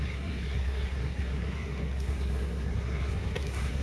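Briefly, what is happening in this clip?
Steady low rumble of outdoor noise, wind and road traffic, picked up while moving along a seafront path.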